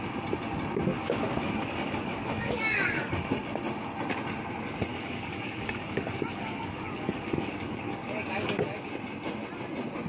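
Hand brick-making with a wooden mould and wet clay: a few sharp knocks as the mould and clay are handled, the loudest about half a second in and another near the end, with smaller taps and scrapes between. A steady background hum runs under it, and a short falling chirp sounds about two and a half seconds in.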